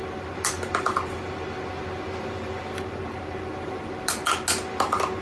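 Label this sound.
clicks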